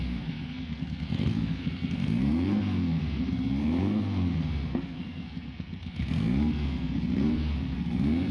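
Classic Volkswagen Beetle's air-cooled flat-four engine running and revved again and again: about six swells of engine pitch rising and falling, heard close to the exhaust.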